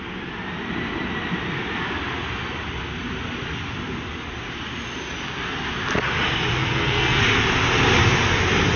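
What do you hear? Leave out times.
A Japan Airlines Boeing 737-800's turbofan jet engines running loud on the landing rollout.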